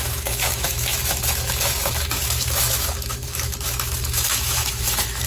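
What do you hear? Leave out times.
Plastic packaging crinkling and rustling with many small crackles as a diamond-painting craft kit is opened by hand.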